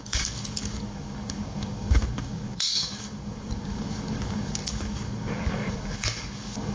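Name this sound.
pocket knife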